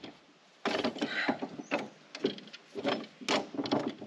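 A string of uneven metal clanks and knocks as a caravan's corner stabiliser leg is handled and worked by hand. The leg is the broken one, called a 'dicky leg', with a rattle about a second in.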